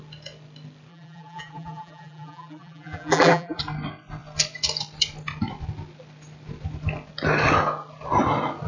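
Small tools and parts handled on a workbench: one sharp knock about three and a half seconds in, then scattered light clicks and rustling, over a faint low steady hum.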